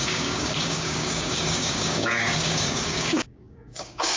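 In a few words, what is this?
shower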